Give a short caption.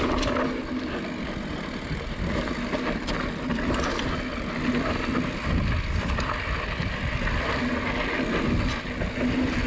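Mountain bike riding down a dirt trail: tyres running over dirt and rocks, with the chain and frame rattling and knocking irregularly over the bumps.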